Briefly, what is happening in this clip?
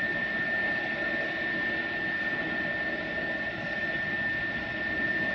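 Electric screw-jack lifting columns raising a railway coach: a steady high motor whine over a low rumble.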